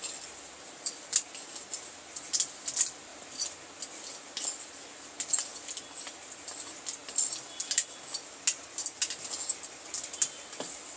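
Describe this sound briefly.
Metal spoon stirring and scraping through broken slate pencils in water in a coconut shell: irregular clinks and clicks of spoon on slate and slate on slate.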